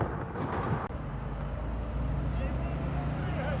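Car crossing a large speed bump, with a clatter of knocks over the first second. Then a close passing vehicle's engine and tyre hum grows steadily louder toward the end.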